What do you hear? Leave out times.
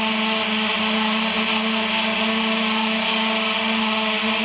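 3DR Iris+ quadcopter's four electric motors and propellers running in flight, picked up by the camera on board: a loud, steady whine whose pitch wavers slightly as the drone holds and shifts its position.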